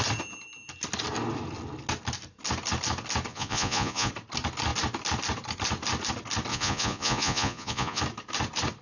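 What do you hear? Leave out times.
Typewriter keys clacking in quick runs of strokes, broken by a few short pauses.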